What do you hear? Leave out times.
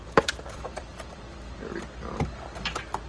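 Plastic packaging being handled: a plastic bag and a clear plastic clamshell pack crackling and clicking.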